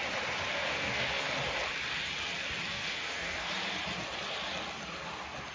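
Bachmann model Midland Blue Pullman train running on the layout track: a steady rushing rumble of wheels on rails and motors, easing off slightly near the end.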